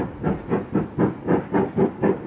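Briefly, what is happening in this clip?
Steam locomotive working a train, its exhaust beating in a fast, even rhythm.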